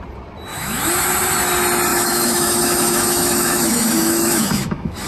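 Cordless drill driving a safety screw through a metal gate latch into the wood. The motor spins up about a second in, runs steadily for about four seconds, drops a little in pitch briefly near the end, and stops.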